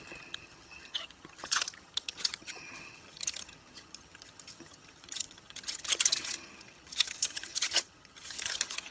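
Thin clear plastic wrapping crinkling as a new phone is pulled out of it and lifted from its box, in several irregular spells of crackling.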